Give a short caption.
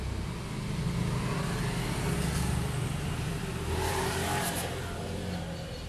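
A motor vehicle passing.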